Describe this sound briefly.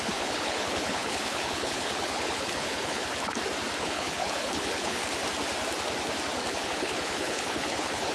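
Steady rush of flowing stream water, with a few scattered soft clicks.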